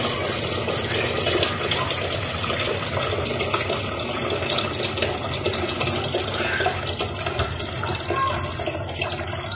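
Hot water pouring in a steady stream into an aluminium pressure cooker of meat and turnips, adding the cooking liquid for the couscous broth.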